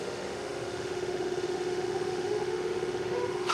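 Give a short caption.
Inside a Tokyu 8500 series electric commuter train.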